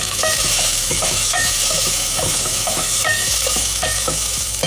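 Chopped onion sizzling in hot oil in a stainless steel pressure cooker, stirred with a wooden spatula whose strokes knock and scrape against the pot every half second or so, the metal ringing briefly at some knocks.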